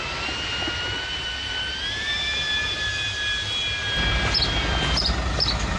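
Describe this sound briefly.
Propeller whine of a camera drone.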